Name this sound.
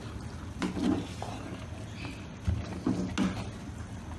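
ladle and pot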